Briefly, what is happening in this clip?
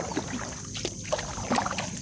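Shallow tidal water sloshing with small, scattered splashes as someone wades through it, with a few short sharp clicks over the faint lapping.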